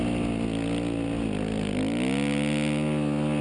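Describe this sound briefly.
1999 Yamaha WR400F's four-stroke single-cylinder engine under full throttle, climbing a steep sand dune.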